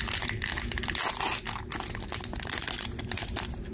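Foil wrapper of a Pokémon Celestial Storm booster pack crinkling as it is opened by hand: a dense run of small crackles.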